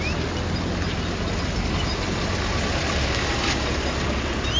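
Vehicle engine running with a steady low rumble as a 4x4 jeep creeps slowly past; a few short, high, rising chirps sound over it, one just after the start and one near the end.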